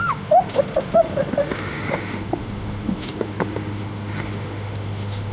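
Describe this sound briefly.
Four-week-old Dalmatian puppy whimpering.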